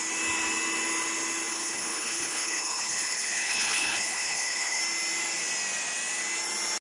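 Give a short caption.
Stand-mounted electric diamond core drill running steadily with a high motor whine as it bores a test core out of concrete.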